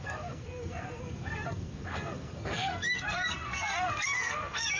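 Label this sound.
puppy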